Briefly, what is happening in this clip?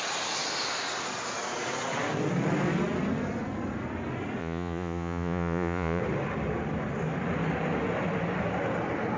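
USAF Thunderbirds F-16 Fighting Falcon jet passing overhead.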